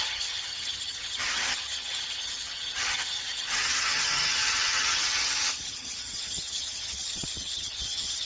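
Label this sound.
angle grinder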